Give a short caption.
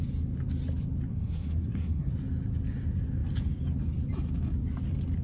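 Chewing and crunching on a sandwich, with crinkling of its foil and paper wrapping, over the steady low hum of a car's engine heard inside the cabin.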